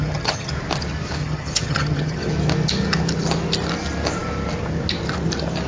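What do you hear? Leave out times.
Close-up eating sounds of a person chewing spicy noodles and raw shredded green papaya salad: many irregular crisp crunches and wet mouth clicks.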